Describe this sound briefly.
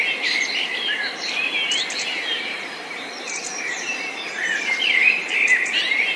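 Many small songbirds chirping and twittering together over a steady background hiss.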